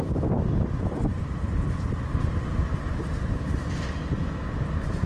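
GE AC4400CW diesel-electric locomotive standing and running, its 16-cylinder diesel engine giving a steady low rumble with a steady whine over it.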